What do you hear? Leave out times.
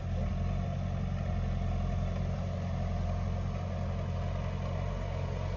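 Heavy diesel engine of earthmoving machinery running steadily at a low, even pitch.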